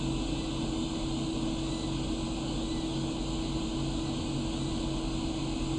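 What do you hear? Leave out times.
Steady low hum of room background noise, a fan-like drone with a faint steady tone.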